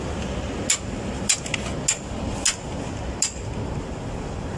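Five light, sharp metal-on-metal taps, one about every half to three-quarters of a second: a hand hammer tapping on steel at a tower crane's hoist winch gearbox during a gear replacement.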